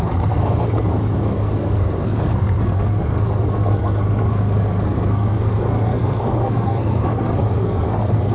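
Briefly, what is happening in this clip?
Motorcycle engine running steadily while riding, heard from on the bike, with wind and road noise. A steady low drone with no clear gear changes.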